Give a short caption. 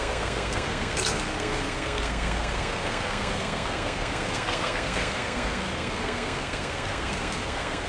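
Steady heavy rain falling on a tent stall's roof, with a few light clicks.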